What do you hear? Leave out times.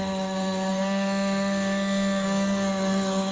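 Holzfforma G660 (Stihl MS660 clone) two-stroke chainsaw on a chainsaw mill, ripsawing an Eastern red cedar log lengthwise.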